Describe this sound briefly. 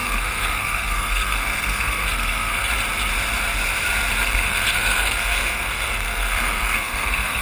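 Motorcycle pulling away and accelerating.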